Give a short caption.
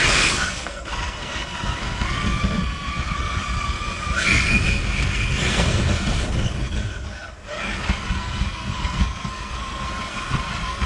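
Traxxas TRX-4 RC truck's electric motor and gear train whining as it drives, the pitch climbing with throttle and dropping away each time it lets off, several times, over a low rumble and rattle from the truck bouncing over rough, wet ground.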